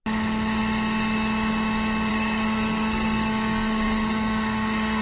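Electric heat gun running steadily, its fan motor giving a constant hum with a strong low tone and a rushing-air hiss; it starts suddenly a moment in.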